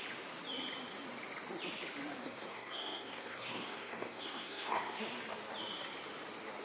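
Rainforest insects keep up a steady high-pitched drone, with a shorter call repeating about every one and a half seconds. A single faint knock comes about four and a half seconds in.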